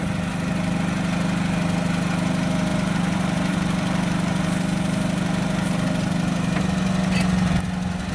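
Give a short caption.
A Unicarrier CFS60 forklift's Nissan propane engine running.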